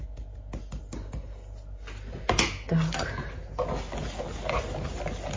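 Flour being sifted into a bowl: a steady run of light, even clicks, then a louder knock about two and a half seconds in, followed by a steady rustle.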